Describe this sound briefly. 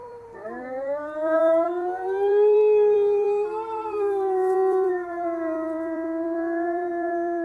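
Gray wolves giving low-throated howls: two long howls, one after the other.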